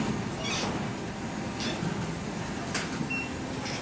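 Boarding queue moving along an airport jet bridge: a steady low rumble with scattered clicks and knocks of footsteps and bags, and one short high beep about three seconds in.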